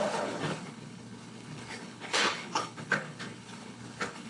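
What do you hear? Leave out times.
A few scattered sharp clicks and knocks over quiet room tone.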